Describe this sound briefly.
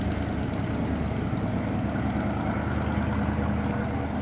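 Diesel engine of a lattice-boom mechanical truck crane running as the truck drives away, the rumble slowly fading.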